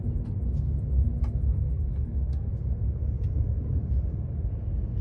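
Train running, heard from inside the carriage: a steady low rumble with light clicks and ticks, more of them in the first second.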